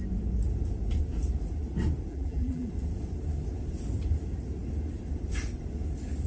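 Inside a moving passenger train carriage: a steady low rumble of the train running on the rails, with a few short sharp clicks and creaks scattered through it.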